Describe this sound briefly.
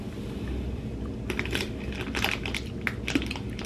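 Plastic candy wrapper crinkling and crackling as it is handled and torn open.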